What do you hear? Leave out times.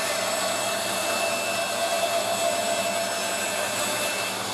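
Floor-standing bandsaw running and cutting a long curve through a wooden sheet, a steady sawing noise throughout.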